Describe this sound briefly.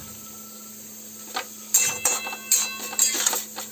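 Metal spatula stirring leafy greens in an aluminium kadai.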